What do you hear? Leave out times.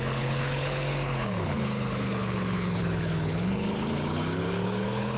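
Pickup truck engine held at high revs during a burnout, the rear tyres spinning in smoke. Its pitch sags.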